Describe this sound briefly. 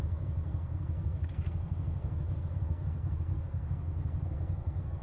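2006 Ducati Monster 620's air-cooled L-twin idling steadily.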